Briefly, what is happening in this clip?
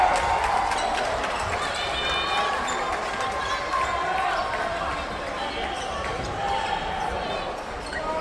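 Dodgeball play in a reverberant sports hall: players shouting and calling to each other, with balls thudding on the wooden court.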